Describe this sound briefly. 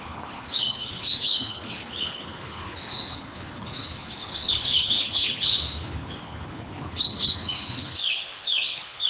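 Small songbirds singing in short, repeated chirping phrases.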